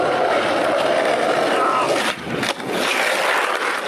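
Skateboard wheels rolling on a concrete skatepark surface, with two sharp board clacks about two seconds in and another near the end.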